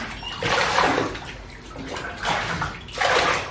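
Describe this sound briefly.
Bath water splashing in a bathtub as a puppy is rinsed off, water poured over its coat from a cup again and again.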